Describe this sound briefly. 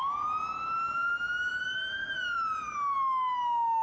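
Emergency vehicle siren on a slow wail.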